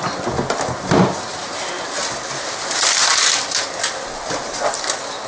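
Kitchen prep handling sounds: a sharp knock on the counter about a second in, then about a second of leafy rustling as Swiss chard is handled, with a few light clicks.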